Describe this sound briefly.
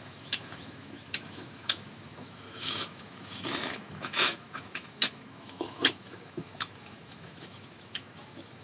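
Close-up eating sounds: scattered wet lip smacks and chewing clicks as fried fish is eaten by hand.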